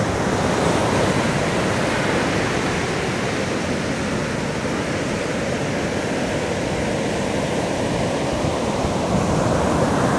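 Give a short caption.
Small ocean waves breaking and washing up a sandy beach, the surf rising and falling in about three slow swells.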